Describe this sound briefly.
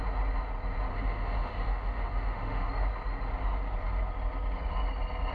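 Supercharged C6 Corvette Z06's 7.0-litre V8 running steadily at low speed, with a deep even rumble and no hard revving.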